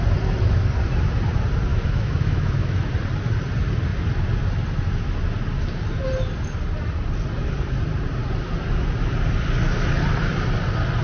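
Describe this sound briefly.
Busy market street ambience dominated by motorbike and traffic engines, with a steady low rumble that swells louder a few times as vehicles pass close.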